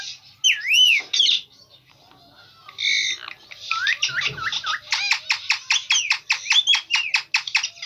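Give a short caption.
Indian ringneck parakeet calling in bursts.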